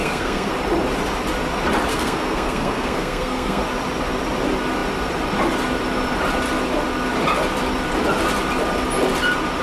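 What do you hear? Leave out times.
JR Kyushu 713 series AC electric multiple unit running at a steady speed, heard from inside the car: a constant rumble of wheels on rail with a steady electrical hum and scattered faint clicks from the track.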